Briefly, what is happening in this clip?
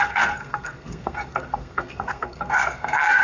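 Steel spoon stirring a thin milk-and-flour white sauce in a non-stick pan, scraping and tapping against the pan bottom with a wet slosh.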